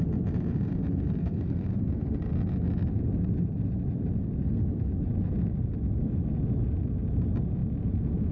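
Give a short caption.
Airbus A330-200 cabin noise during the climb after takeoff: a steady, low rumble of the jet engines and rushing air.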